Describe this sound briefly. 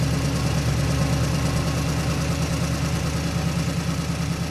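Backhoe loader engine running with a rapid, even chug, slowly fading.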